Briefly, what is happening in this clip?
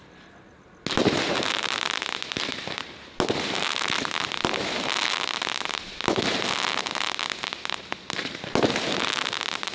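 Firework cake (Brothers Crimson Dynamo, a Category F2 battery of shot tubes) firing.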